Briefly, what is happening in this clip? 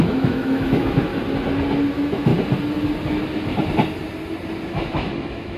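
205 series electric multiple unit accelerating out of a station right beside the platform. Its traction motor hum climbs in pitch, and the wheels click over rail joints.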